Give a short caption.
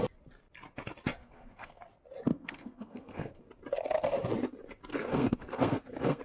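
Chewing and crunching a block of pink shaved ice close to a clip-on microphone: dense, crisp crackling crunches bite after bite, with a few short pauses.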